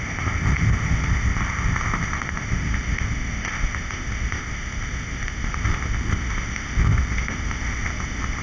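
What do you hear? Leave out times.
Low rumble of wind buffeting a GoPro.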